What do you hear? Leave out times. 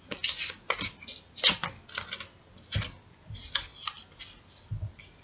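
A deck of angel oracle cards shuffled by hand: a string of short, irregular card swishes and snaps, ending with a soft tap as a card is laid on the table.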